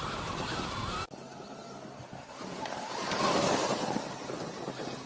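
Wind rushing over the microphone and tyres rolling over a dry dirt trail while riding a Sur-Ron electric dirt bike. The sound changes abruptly about a second in, then swells to its loudest around three to four seconds in.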